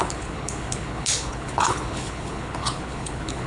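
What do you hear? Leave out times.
Lego bricks being handled and pressed together by hand: scattered light plastic clicks and small rattles at irregular intervals, a few louder snaps among them.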